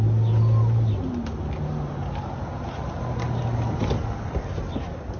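Tesla Model X falcon-wing rear door powering shut under its electric motors: a steady low hum with a faint whine above it, ending near the end with a thud as the door closes.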